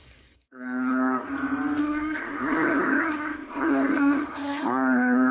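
Banded bullfrog (Kaloula pulchra) calling with its throat sac inflated. It gives a run of low calls, each held at one steady pitch for under a second, about one a second, starting about half a second in, with the loudest call near the end.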